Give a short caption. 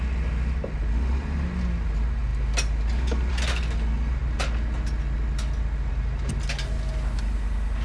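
Light scrap iron being thrown off a trailer onto a scrap pile, clanging and crashing at irregular intervals, over the steady drone of an engine running throughout, its pitch shifting now and then.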